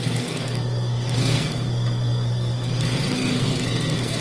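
Industrial sewing machine running: its motor hums steadily while the needle stitches short runs as the fabric is fed under the foot.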